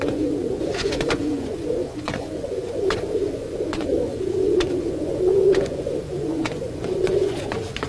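Pigeons cooing in low, repeated warbling phrases, with scattered sharp clicks through it.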